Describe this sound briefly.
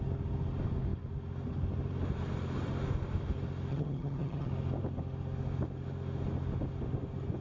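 Fishing boat's engine running, a steady low drone throughout.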